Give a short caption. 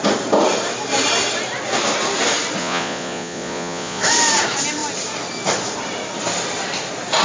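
Busy factory assembly floor.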